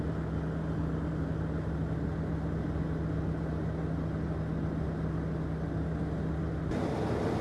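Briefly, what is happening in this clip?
Truck-mounted crane's engine running steadily while the crane swings a load.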